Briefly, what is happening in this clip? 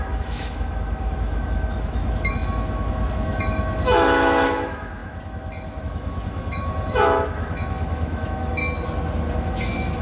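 Norfolk Southern freight train approaching and passing, its diesel-electric locomotives, an EMD GP38-2 in the lead with two GP60s behind, rumbling steadily.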